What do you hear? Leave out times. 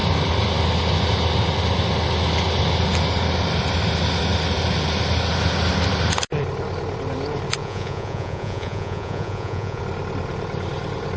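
Compact excavator's diesel engine idling steadily.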